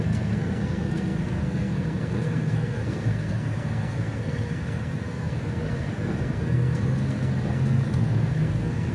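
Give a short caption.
Solaris Urbino 18 articulated city bus under way, heard from inside: engine and drivetrain running with road rumble.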